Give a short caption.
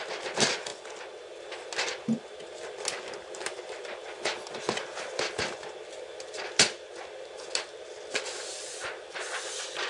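Konica Minolta C3070 intermediate transfer belt being worked off its transfer unit by hand: scattered light clicks and taps of plastic and metal parts.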